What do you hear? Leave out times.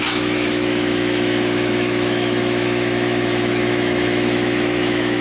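Aquarium pump humming steadily under a soft bubbling hiss.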